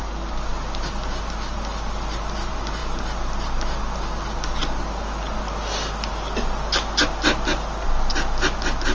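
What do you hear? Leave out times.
Graphite pencil scratching across watercolour paper in short sketching strokes.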